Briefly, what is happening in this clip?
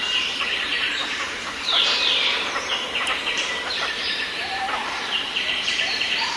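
Pin-tailed whydah singing, phrase after phrase of quick high down-slurred chirps and buzzy trills.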